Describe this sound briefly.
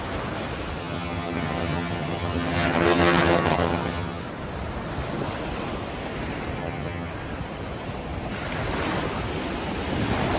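Small Gulf surf breaking and washing up the sand at the water's edge, with wind buffeting the microphone.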